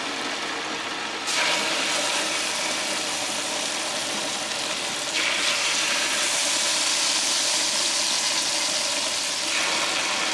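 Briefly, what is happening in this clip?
Marinated pork chops sizzling in butter on a hot electric griddle.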